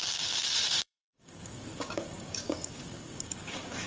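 Marinated tilapia sizzling on a hot stovetop grill pan as a steady hiss, which cuts off abruptly about a second in. Then only faint, scattered soft clicks and taps.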